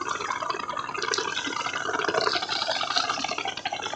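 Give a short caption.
Shallow river water lapping and splashing close to the microphone, a steady, irregular watery sound.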